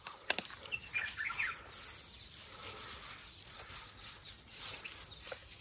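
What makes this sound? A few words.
birds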